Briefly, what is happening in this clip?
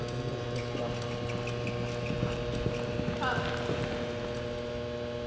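Steady electrical mains hum with a stack of overtones, running evenly throughout.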